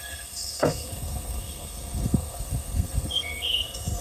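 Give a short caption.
Knife carving a spit-roasted lamb on a wooden board: the crisp crust and meat crackle and tear, with a few sharp knocks as the blade or bones hit the board. Small birds chirp now and then.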